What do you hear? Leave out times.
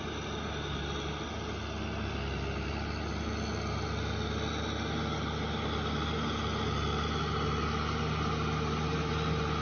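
Kubota M6040SU tractor's diesel engine running steadily under load as it pulls a rotary tiller through deep mud.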